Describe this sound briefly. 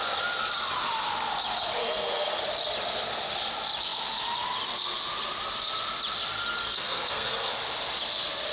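A siren wailing.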